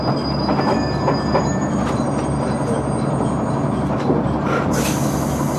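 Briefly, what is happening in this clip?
KiHa 100 diesel railcar braking into a station and stopping, with its engine running steadily underneath.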